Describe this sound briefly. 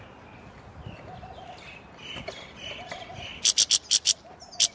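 Goldfinch calling with short chirps and twitters. Sharp clicks are scattered among the calls.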